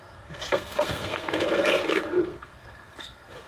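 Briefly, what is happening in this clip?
Stored gear being handled and shifted on shelves.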